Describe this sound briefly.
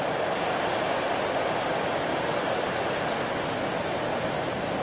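Bassian thrush calling.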